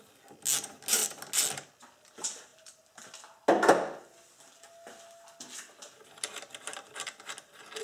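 Ratchet wrench clicking in rapid runs as the 10 mm nut holding the absolute pressure sensor to its mount is undone. There is a louder knock about four seconds in.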